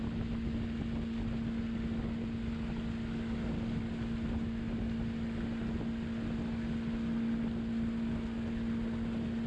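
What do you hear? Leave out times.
Motor of a small passenger boat running steadily at cruising speed, a constant hum, with wind buffeting the microphone and water rushing from the wake.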